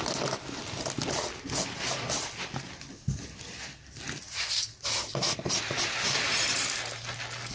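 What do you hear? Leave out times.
Hands handling plastic containers over a plastic basin of flour: a plastic lid scooping flour and a fine white powder poured from a plastic jar into it, with a soft rustling hiss and several sharp plastic clicks and knocks.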